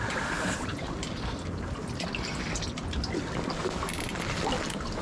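Water dripping and trickling, with scattered small clicks and ticks over a steady hiss.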